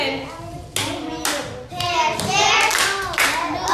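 A few sharp hand claps, one about a second in, another half a second later and a loud one near the end, over children's voices talking to each other.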